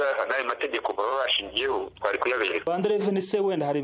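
Speech only: people talking, the voice dropping to a lower pitch about three seconds in.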